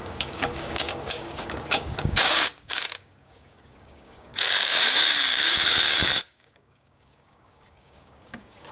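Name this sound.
cordless ratchet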